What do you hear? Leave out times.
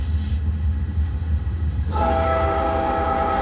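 CSX freight train's diesel locomotives rumbling steadily as the train rolls past, with the lead locomotive's multi-chime air horn sounding four blasts, the third one short. The long, long, short, long pattern is the standard warning signal for a grade crossing.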